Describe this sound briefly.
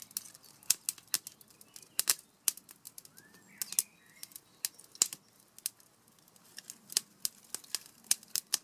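Small wood fire of split kindling sticks crackling, with many irregular sharp pops.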